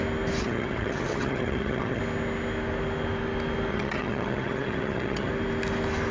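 Steady hum at two fixed pitches over a constant background rush, with a few faint ticks.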